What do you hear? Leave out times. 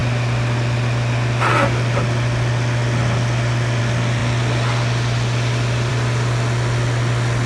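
Small electric desk fan running with a steady low hum and airy whir.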